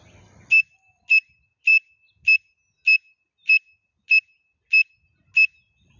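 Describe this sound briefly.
Pen cap blown as a whistle to imitate a grey francolin (teetar) call.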